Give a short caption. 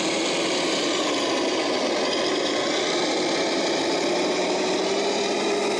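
Radio-controlled 6x6 scale truck with a Scania-style cab running steadily as it crawls through mud and gravel. Its drive gives a continuous mechanical whine whose pitch rises and falls slightly with the throttle.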